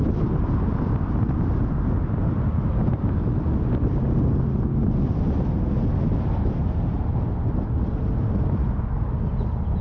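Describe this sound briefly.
Wind buffeting the microphone of a camera on a moving car, with tyre and traffic noise beneath it.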